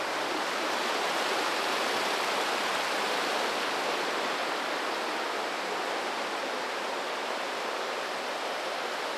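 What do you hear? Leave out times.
Fast mountain river rushing over rocks.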